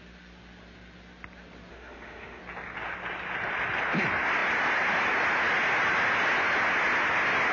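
Audience applause, rising over a couple of seconds and then holding steady and loud. Before it, a low steady hum from the old recording.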